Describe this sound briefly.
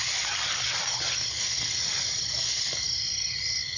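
Insects chirring steadily and high-pitched, one call in a fast, even pulse.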